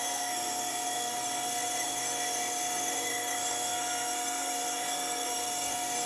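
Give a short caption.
Small lathe motor running at a steady high whine, spinning a stainless steel ring core in a collet chuck while it is held against wet Zona polishing paper.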